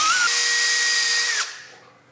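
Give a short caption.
A gas torch flame hisses steadily as it heats a steel compass joint for soldering.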